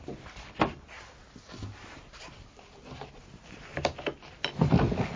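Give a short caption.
Sharp plastic clicks as a condenser tumble dryer's lower access panel is unclipped and set aside.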